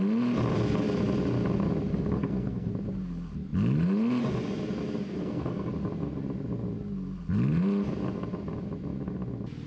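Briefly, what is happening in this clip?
BMW M4 Competition's S58 twin-turbo straight-six revved through an Akrapovic titanium exhaust.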